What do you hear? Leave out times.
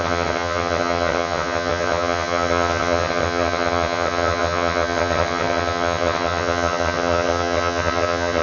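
Hot-air heat gun blowing steadily to shrink clear heat-shrink tubing over soldered wire leads: an even whoosh of air with a faint steady hum underneath.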